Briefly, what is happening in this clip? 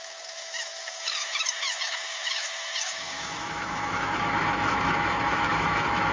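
Atlas 618 lathe running steadily while a high-speed steel form tool cuts an Acme thread into a water-hardening steel tap blank.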